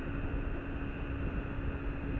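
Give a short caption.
Honda CG Fan 125 single-cylinder four-stroke engine running flat out at about 120 km/h, under heavy wind rush on the camera microphone.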